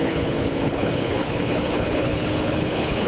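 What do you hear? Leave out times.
BMW M3 engine heard from inside the cabin under hard driving on a race track, mixed with wind and tyre noise.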